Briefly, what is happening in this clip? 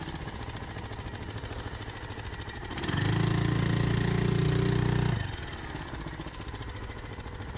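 Honda BF2.3 single-cylinder four-stroke outboard motor running with a steady engine note.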